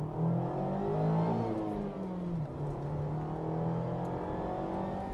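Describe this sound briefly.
Mazda Roadster's 1.5-litre inline-four engine under way.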